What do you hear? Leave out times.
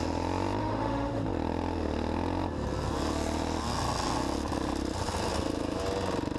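Quad bike engines running hard, heard from on board one of the quads, the near engine revving up and down over and over as it races, with other quads' engines close around it.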